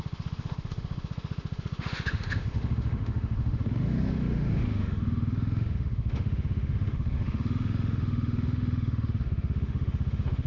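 Motorcycle engine running at low revs close by, a steady fast pulsing that gets louder and busier about three seconds in. A couple of sharp clicks sound over it.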